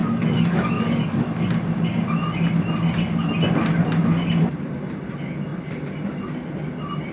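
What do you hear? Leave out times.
Diesel train under way, heard inside the carriage: a steady low engine drone over the running noise of the wheels.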